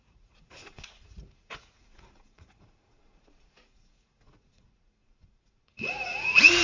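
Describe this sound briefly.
Light clicks and knocks of parts and tools being handled.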